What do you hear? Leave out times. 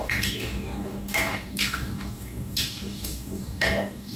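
Mouth sounds of eating noodle soup.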